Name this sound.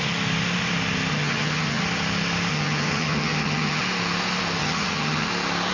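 tractor engine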